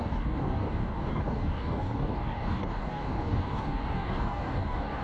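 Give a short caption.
Steady wind rushing over the microphone of a camera carried on a racing bicycle at speed.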